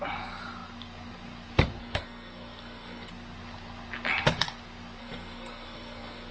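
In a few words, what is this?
utility knife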